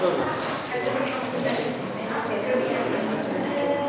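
Indistinct chatter of several people in a room, with hard shoes clacking on a stone floor.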